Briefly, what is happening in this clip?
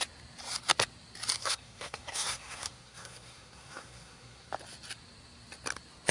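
A hand trowel scraping and chipping at packed clay soil in short, irregular strokes, digging it away from a buried aluminium casting.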